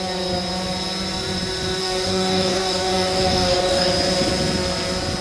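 Multirotor drone's propellers running in flight: a steady whirring hum with a high whine on top, swelling louder toward the middle and easing off near the end.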